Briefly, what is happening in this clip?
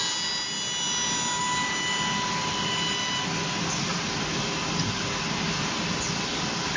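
Wood copy shaper's high-speed spindle cutter running with a steady high whine while it cuts the outline of a stack of wooden brush blocks, the hiss of the cut carrying throughout.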